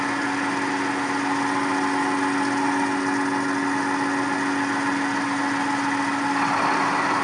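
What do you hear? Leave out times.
Fanuc Model D CNC vertical milling machine, its Fanuc AC spindle turning an end mill that cuts a pocket into a steel block, a steady machining whine and hum.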